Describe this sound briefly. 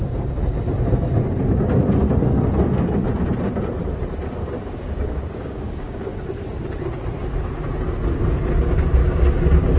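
AUTEC AES-260 in-bay automatic car wash at work, heard from inside the car: spinning cloth brushes and water spray scrubbing over the body and windows.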